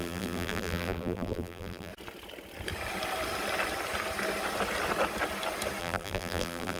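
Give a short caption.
Mountain bike descending a dirt trail, heard from a camera on the rider: steady wind rush on the microphone mixed with a constant rattle and clatter of the bike and its tyres on dirt and stones.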